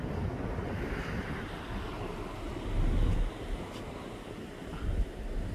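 Wind buffeting the microphone on a moving ferry's open deck, over a steady rush of water from the ship's wake, with heavier gusts about three seconds in and again near the end.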